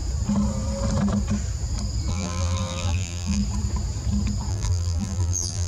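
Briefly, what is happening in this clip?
Steady high-pitched buzzing of a forest insect chorus.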